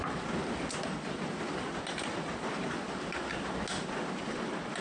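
Scattered sharp metal clicks and ticks as a chainsaw scrench works the bar nuts and side cover on a chainsaw, fitting and tensioning the guide bar.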